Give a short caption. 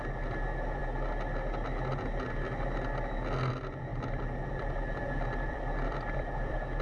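Foxbat A22LS light aircraft's Rotax 912 flat-four engine and propeller droning steadily in flight, heard inside the cockpit with air rushing past.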